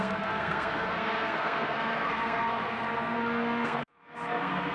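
Steady engine drone with several held tones. It drops out abruptly for a moment about four seconds in, then resumes.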